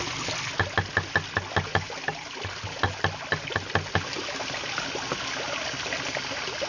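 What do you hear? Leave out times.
Steady trickling water.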